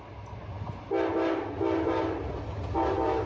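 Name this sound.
passenger train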